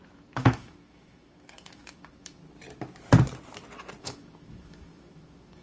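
A cardboard laptop box being handled on a desk: two sharp knocks, the first under a second in and the louder one past three seconds, with light ticks and rustles of cardboard and plastic packaging between them.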